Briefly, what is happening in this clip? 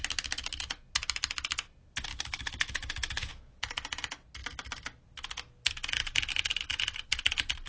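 Typing on a HyperX Alloy Origins 65 mechanical keyboard with HyperX Red linear switches and thick PBT keycaps: rapid keystroke clacks in short runs with brief pauses.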